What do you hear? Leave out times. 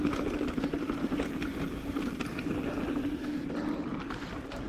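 Lapierre Zesty full-suspension mountain bike riding a rough dirt trail: tyre rolling noise with frequent rattles and knocks from the bike over the ground, and a steady hum underneath.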